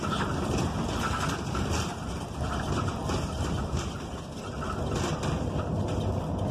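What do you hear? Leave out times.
Cabin noise of a NABI 45C-LFW transit bus underway, its Cummins Westport ISL G natural-gas engine running under steady road rumble.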